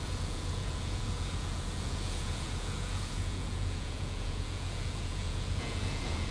Yerevan, Arménie - Construction works
Erevan is a growing city. We are here on the center of a very big construction works. It's not especially an ASMR sound. During all day it sounds like that.